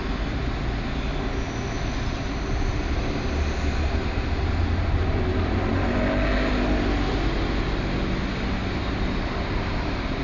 Zaochuan Rd., Su'ao Township - Shipyard noise
Shipyard noise, Traffic Sound
Suao Township, Yilan County, Taiwan, 28 July 2014